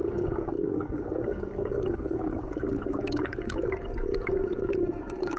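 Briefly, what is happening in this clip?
Water sloshing and gurgling, muffled.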